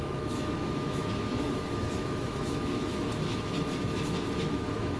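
Steady mechanical hum and hiss of background room noise, with two faint steady whining tones and a few light rustles.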